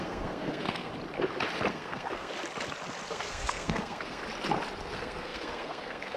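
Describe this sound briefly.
Small sea waves washing in over a shingle beach, the rush of water swelling and easing, with wind rumbling on the microphone and a few sharp clicks.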